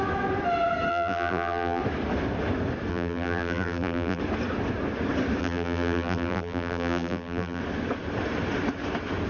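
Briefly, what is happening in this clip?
Passenger train running at speed, heard from a carriage window: a steady rumble of the wagons with wheels clicking over the rail joints.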